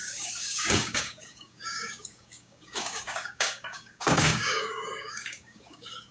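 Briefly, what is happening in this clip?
A man breathing hard through the mouth from the burn of a Carolina Reaper pepper he has just eaten, with sharp, loud exhales.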